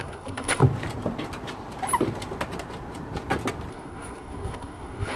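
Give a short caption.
Corgi puppy's paws and claws tapping on wooden deck steps as it walks down them: scattered light clicks and pads.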